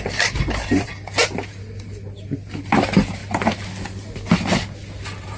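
Scattered sharp clicks and knocks of a handheld wireless microphone and its cardboard box being handled, over a steady low hum.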